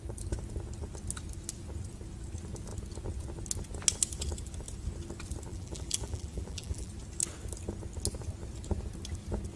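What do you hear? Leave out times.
Wood fire crackling in a fireplace: irregular sharp pops and snaps over a low, steady rumble.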